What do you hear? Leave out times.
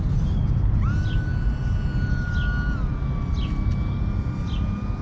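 E-flite UMX Pitts micro RC biplane's electric motor and propeller whining as it flies.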